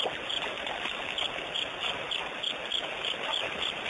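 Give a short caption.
Night-time chorus of calling animals, most likely insects, at a waterhole.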